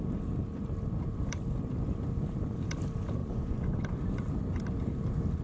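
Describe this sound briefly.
Small outboard motor running steadily at trolling speed, a constant hum, with wind rumbling on the microphone.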